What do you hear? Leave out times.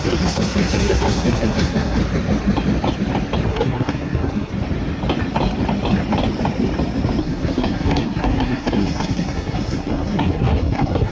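Steam locomotive chuffing in rapid, even exhaust beats as it hauls its coaches past.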